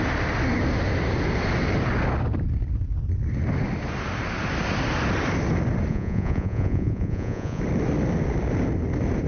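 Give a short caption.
Freefall wind rushing over the camera's microphone during a tandem skydive: a loud, steady roar that drops away briefly a few times.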